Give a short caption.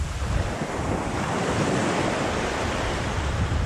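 Small waves washing up the sand at the water's edge and drawing back.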